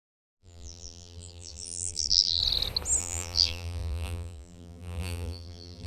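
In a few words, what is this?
birds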